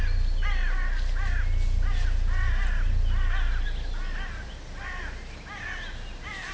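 Crows cawing over and over, about two harsh calls a second, some overlapping, over a low rumble that fades about three and a half seconds in.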